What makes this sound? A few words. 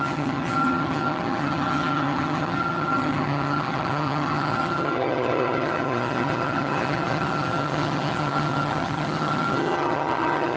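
locomotive horn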